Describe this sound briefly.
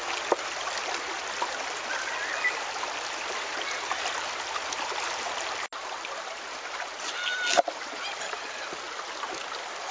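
Knife and cleaver chopping peppers on a round wooden chopping board: irregular sharp knocks, some in quick runs, over the steady rush of a flowing stream.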